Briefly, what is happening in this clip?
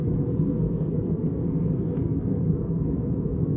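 Jet airliner cabin noise at cruise: a steady low rumble of engines and airflow with a constant hum, heard from inside the cabin by the window.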